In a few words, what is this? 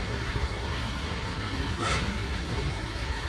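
vehicle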